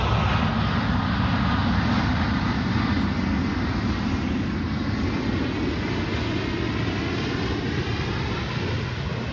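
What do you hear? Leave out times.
Jet engines of a Boeing 737 passing along the runway.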